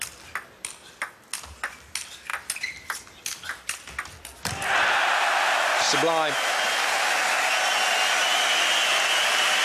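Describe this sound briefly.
Table tennis rally.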